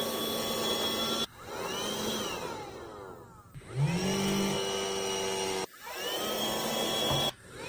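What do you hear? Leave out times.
Small battery fan motor of a Bluey Dance Mode bubble machine whirring in about six separate runs.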